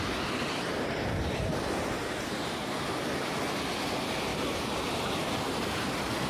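Sea surf breaking and washing up onto a sandy beach: a steady rush of waves.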